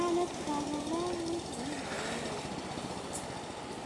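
A man's voice speaks for the first second or two over a steady low rumble, then only the rumble continues.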